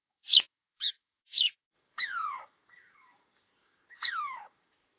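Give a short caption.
Eurasian tree sparrows chirping.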